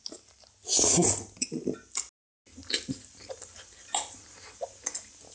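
A man chewing a mouthful of macaroni pie close to the microphone: scattered small wet mouth clicks and smacks, with a brief voiced sound about a second in.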